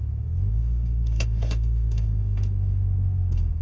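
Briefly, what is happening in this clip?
Audi 2.7 litre twin-turbo V6 heard from inside the cabin while driving, with road noise. It pulls at mid revs with the engine pitch rising.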